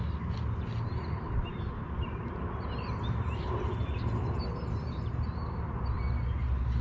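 Wild birds chirping and calling over a steady low rumble of wind on the microphone.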